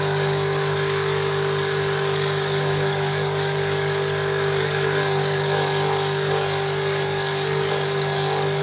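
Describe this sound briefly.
Irregular scraping strokes of hand work on a steel sword blade clamped to a wooden beam.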